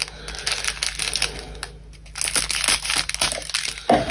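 Clear plastic bags of diamond-painting drills crinkling as they are handled and cut open, in scattered crackles with a short pause about two seconds in.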